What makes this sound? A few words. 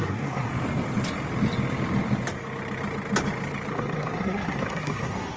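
diesel engine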